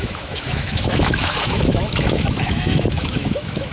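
Wind buffeting the microphone with water sloshing and splashing in a swimming pool, and faint voices in the background.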